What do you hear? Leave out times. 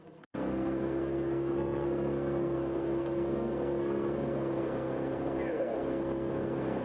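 Boat's outboard motor running low under scattered clicks and knocks from handling gear in an aluminium jon boat.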